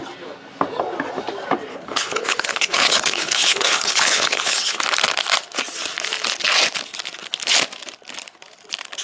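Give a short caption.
Foil wrapper of a trading-card pack crinkling and tearing as it is handled and ripped open by hand.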